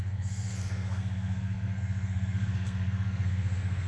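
A steady low machine hum, even and unchanging, with a brief soft hiss about half a second in.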